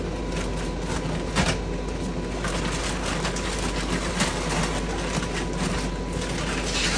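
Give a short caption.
Plastic liner bag rustling and crinkling as it is handled and pressed into a stainless-steel solvent recycler tank, with scattered light clicks and knocks as its retaining ring is fitted.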